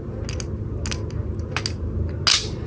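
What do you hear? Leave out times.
Plastic toy blocks clicking as they are set onto a magnetic toy train, a few separate clicks.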